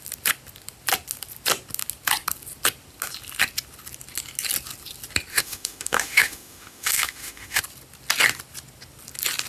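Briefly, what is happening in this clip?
Glossy slime being pulled out of a plastic palette tray and squeezed in the hand.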